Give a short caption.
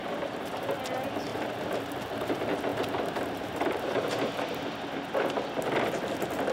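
Casters of a large rolling OSB set wall running over concrete as it is pushed.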